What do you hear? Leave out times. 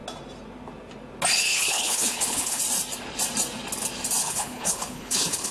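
Schaerer Coffee Art Plus Power Steam wand hissing.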